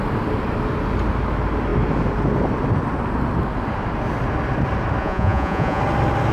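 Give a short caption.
City road traffic with a steady low rumble.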